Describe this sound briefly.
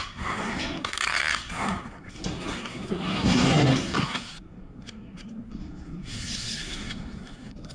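Power tool work in short separate bursts.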